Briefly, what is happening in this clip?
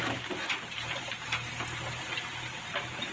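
JCB 3DX backhoe loader's diesel engine running steadily while its backhoe bucket digs through waterlogged mud and stones, with sloshing and many sharp knocks and scrapes of rock against the bucket.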